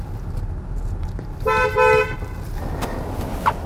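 Car horn, a Bentley's, giving two short toots back to back about one and a half seconds in, over the low rumble of the moving car.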